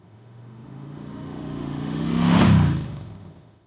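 A motorcycle engine revving. The sound builds steadily to a loud peak about two and a half seconds in, then quickly dies away.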